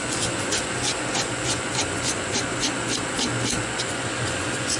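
Light, irregular ticks and scrapes of a small screwdriver tip working against the steel body of a three-jaw lathe chuck while the pinion gears are being taken out.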